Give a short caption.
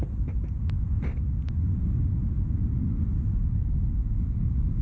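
Steady, heavy low rumble of wind on the microphone.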